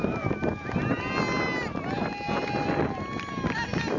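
Several high-pitched voices cheering and yelling in long held shouts, overlapping one another, as a team runs onto the field.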